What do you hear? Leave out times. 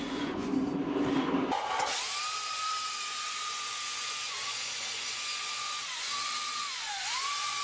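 Power tool spinning a cup brush against a bicycle frame to strip off old paint: a high motor whine with a hissing scrub, its pitch dipping each time the brush is pressed onto the tube.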